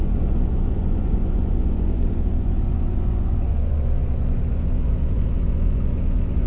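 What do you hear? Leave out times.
New Holland L170 skid steer's diesel engine running steadily, heard from inside the cab as a low, even drone.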